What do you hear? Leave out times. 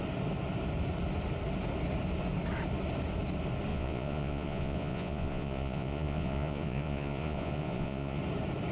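Steady low rumble of a car driving on a snow-covered road, its engine and tyres heard from inside the cabin.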